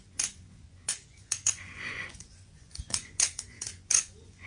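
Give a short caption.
Vantac Speeder balisong with titanium handles being flipped.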